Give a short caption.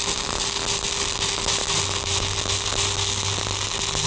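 Stick-welding arc crackling steadily as a 1/8-inch 7018 electrode runs a fill pass at 135 amps on half-inch steel plate, over a steady hum.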